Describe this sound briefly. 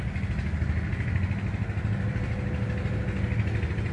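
A small engine running steadily at a constant speed, a low, even drone that does not rise or fall.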